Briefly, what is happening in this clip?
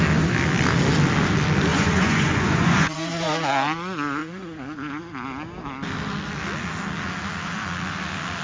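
Motocross bikes running at race speed: a pack of engines, loud and dense.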